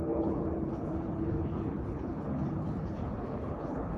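Twin-engine Airbus widebody jet airliner departing overhead: a steady engine rumble with a faint droning hum.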